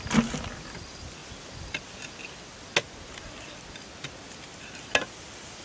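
A handful of scattered sharp clicks and light knocks over a faint steady background hiss, the sharpest about three and five seconds in.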